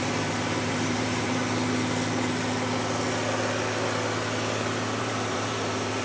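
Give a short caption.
John Deere 4230's turbocharged 404 cubic-inch six-cylinder diesel running at a steady speed while it drives a PTO dynamometer on its dyno run.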